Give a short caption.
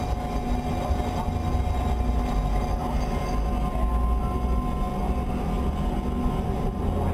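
Amada HFA 400 CNC horizontal bandsaw running: steady machine noise with a low rumble, a steady hum and a steady whine.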